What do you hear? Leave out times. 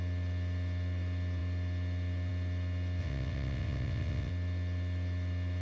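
Steady low hum of an egg incubator's motor or fan, running without change, with a stack of fixed higher overtones above the deep hum.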